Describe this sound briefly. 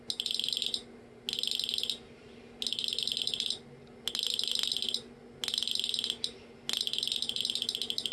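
Small signal relays on a passive relay volume attenuator clicking in rapid bursts as the volume is stepped with a rotary encoder.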